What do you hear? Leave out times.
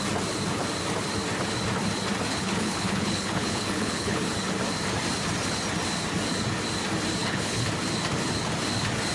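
Heidelberg Speedmaster SM 74 four-colour sheetfed offset press running and feeding sheets: a steady mechanical hum under a rapid, continuous clatter from the feeder and sheet transport.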